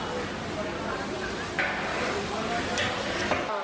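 Marinated char siu pork strips sizzling as they roast in a hot drum oven over a fire, a steady dense hiss and rush whose low rumble drops away abruptly near the end.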